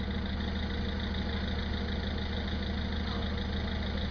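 An engine idling steadily, a low hum with an even pulse.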